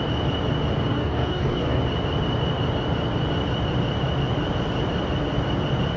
Humming vents captured outside on a cool, grey winter day. Some wind but not much in this nook. Recorded using Tascam DR-08 recorder.
ON, Canada, 28 December 2016